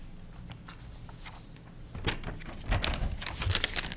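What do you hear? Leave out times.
Papers being handled and shuffled on the table, picked up by the desk microphones: scattered rustles and small knocks.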